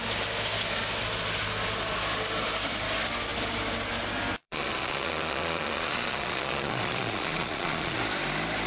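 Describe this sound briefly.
Land Rover engines running and revving as the vehicles work through mud. Three edit cuts briefly break the sound.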